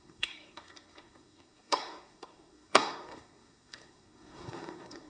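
Several light clicks and taps of needle-nose pliers and a cotter pin being worked into the brake pedal's pivot pin, the sharpest click about three seconds in, with a soft scuffle near the end.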